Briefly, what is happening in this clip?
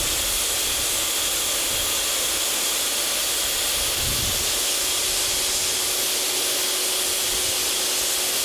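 Machinery running in a rotational-moulding plastics plant: a steady hiss and hum with whining tones, switching abruptly between different machine noises several times.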